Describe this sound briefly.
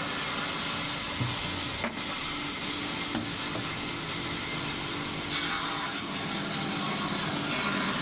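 Large sawmill band saw running steadily, its blade ripping a wooden slab lengthwise: a continuous hiss of sawing over a low hum from the machine.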